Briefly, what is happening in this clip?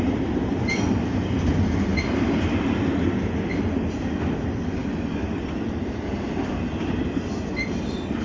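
Double-stack intermodal freight train's railcars passing close by: a steady rumble of wheels on the rails.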